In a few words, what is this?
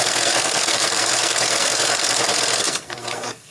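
sewing machine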